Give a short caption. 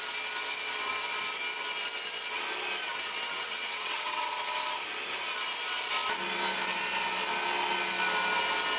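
Table saw ripping 18 mm OSB into drawer pieces: the blade runs steadily, and the level and pitch shift a few times as boards are fed through.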